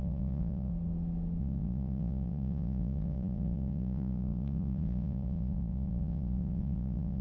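Nissan Hardbody pickup driving at a steady cruising speed, heard from inside the cab: a low engine and road rumble with a steady hum that holds one pitch.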